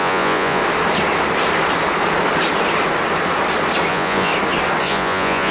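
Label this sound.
coconut scraping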